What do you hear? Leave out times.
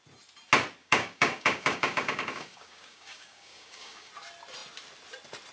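Metal parts clanking and clinking as they are handled, in two quick flurries of sharp strikes.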